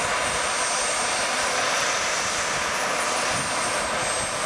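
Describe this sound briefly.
Model jet's miniature turbine engine whining on the ground.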